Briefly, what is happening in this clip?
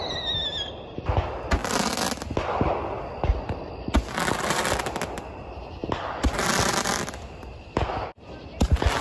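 Consumer fireworks going off: a string of sharp bangs from aerial shells.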